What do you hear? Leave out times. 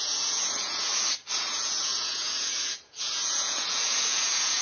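Aerosol spray can spraying automotive paint onto a car roof.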